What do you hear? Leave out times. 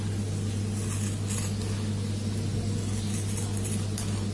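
Paper cutting.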